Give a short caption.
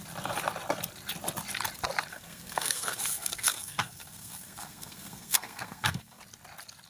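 Crinkling plastic sheeting with scraping, clicking and wet sloshing as live crabs and shrimp are handled out of a trap.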